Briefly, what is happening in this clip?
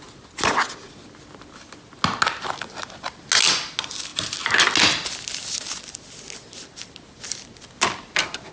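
Handling noise from a small filter case being worked open: scattered sharp clicks and short scraping, rustling bursts with quiet gaps between them.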